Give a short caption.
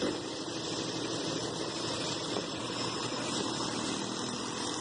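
Garbage truck engine idling steadily, with a few brief knocks over it.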